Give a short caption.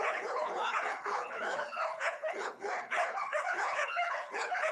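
Many German shepherds in kennel runs barking at once, many calls overlapping in one continuous stretch of barking with no pause.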